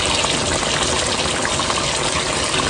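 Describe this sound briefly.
Steady sizzle of food frying in a pan.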